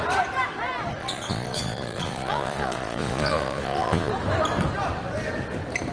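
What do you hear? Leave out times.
Basketball game in a reverberant school gym: the ball bouncing on the hardwood court and sneakers moving amid spectators' chatter and shouts.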